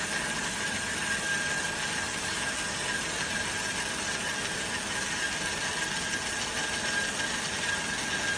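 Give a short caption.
Automatic horizontal metal band saw running, its blade cutting through a steel round bar.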